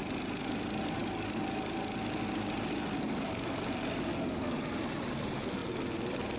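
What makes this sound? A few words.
motodog engine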